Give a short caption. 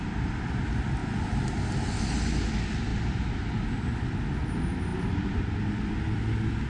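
City street traffic: a steady hum of cars and buses going by.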